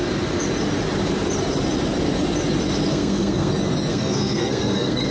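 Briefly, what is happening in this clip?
Great Western Railway Class 800-series Intercity Express Train running into the platform, its rumble building as it draws level.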